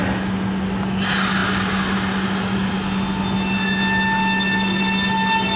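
Nankai 8300 series train's Hitachi IGBT VVVF inverter beginning to sing as the train pulls away: a set of high, slowly rising tones sets in about two and a half seconds in over a steady low hum. A short hiss comes about a second in.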